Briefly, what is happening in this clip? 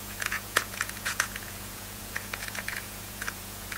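Plastic cards being slid in and out of a stitched leather card case: scattered faint clicks and scrapes of card edges against leather, in small clusters, over a steady low hum.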